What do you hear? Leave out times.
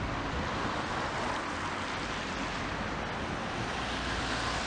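Wind buffeting the microphone over steady street traffic noise, with vehicles swelling past now and then.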